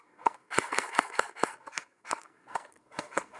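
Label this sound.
airsoft gun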